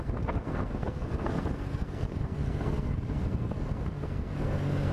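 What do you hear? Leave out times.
Dune buggy engine running under load, heard from a camera on the buggy's roll cage, with steady wind and driving noise.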